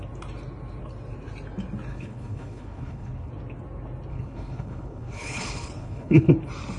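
Mostly quiet room tone with faint small clicks while a man eats from a spoon. About five and a half seconds in comes a short breathy hiss, then a brief man's vocal sound near the end.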